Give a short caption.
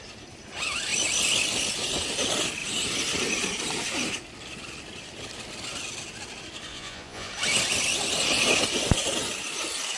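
RC bouncer crawler's motor and geared drivetrain (RC4WD R3 transmission and transfer case) whining under throttle while climbing.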